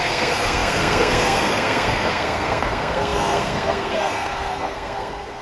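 Jet turbine noise from a parked Boeing 747 (Air Force One): a steady rushing roar with a high whine that slowly falls in pitch, easing off toward the end.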